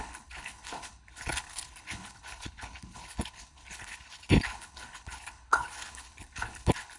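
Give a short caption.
Metal spoon clinking and scraping against a stainless steel bowl while minced pork and shrimp wonton filling is stirred.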